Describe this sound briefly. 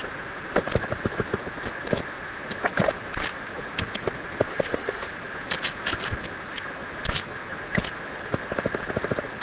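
Computer keyboard typing in irregular runs of keystrokes.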